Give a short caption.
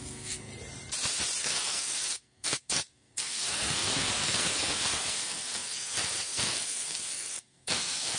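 Compressed-air blow gun hissing at a golf cart's drum brake backing plate, blowing WD-40 and rust grit off the brake parts.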